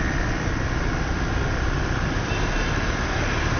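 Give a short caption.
A motorbike engine running steadily while riding through city traffic, with other motorbikes around and a rumble of wind on the microphone.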